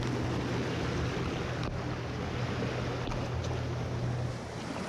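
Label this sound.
ocean waves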